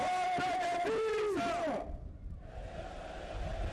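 Massed soldiers' voices chanting in unison: two long, drawn-out shouted phrases, then the noise of the crowd over a low rumble.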